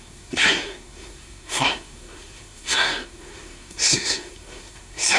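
A man breathing out hard, five sharp hissing breaths about a second apart, one with each rep: exertion breathing while curling a 50-pound kettlebell.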